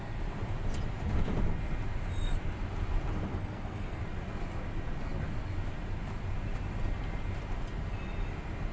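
City bus driving, heard from inside the cabin: a steady low engine hum with road noise.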